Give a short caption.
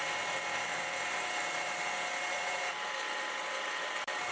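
CNC milling machine's spindle turning a hardenable tool-steel blank while a fixed cutter turns grooves into it, the mill working as a lathe.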